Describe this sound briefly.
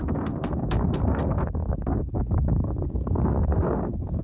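Wind buffeting the microphone and tall grass brushing against it as the camera moves, with many sharp clicks throughout.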